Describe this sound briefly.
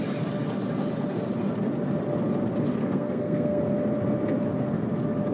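Automatic car wash heard from inside the car: a steady rush of water and brushes against the car body and windows, over a constant hum.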